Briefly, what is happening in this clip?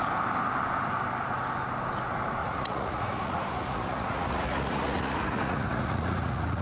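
Scania V8 trucks with straight-piped exhausts, a 164 and an R-series among them, driving past and pulling away in several separate takes.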